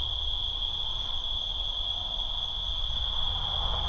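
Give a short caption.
Crickets chirping in a steady, unbroken high-pitched chorus at night, with a faint low rumble underneath.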